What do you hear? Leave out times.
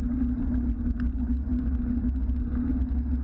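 Steady low rumble of wind and road vibration on a bicycle-mounted action camera as the bike rolls along a paved lane, with scattered small clicks and ticks of rattle. Motor traffic runs alongside.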